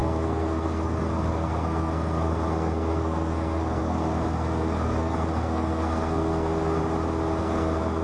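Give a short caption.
Cessna 152's four-cylinder Lycoming engine and propeller heard from inside the cabin during the takeoff roll and climb-out, a loud, steady drone.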